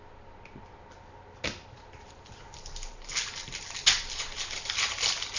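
A single tap, then the foil wrapper of a football trading-card pack crackling and rustling as it is torn open and peeled off the cards, from about two and a half seconds in.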